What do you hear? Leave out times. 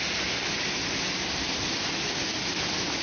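Water pouring and spraying steadily from a water-park play structure's fountains into a shallow splash pool, an even rushing noise.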